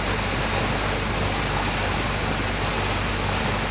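Cruise boat under way: a steady low engine hum under a constant rush of water along the hull.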